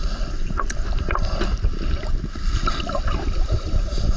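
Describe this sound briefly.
Sea water sloshing and splashing against a camera held at the surface.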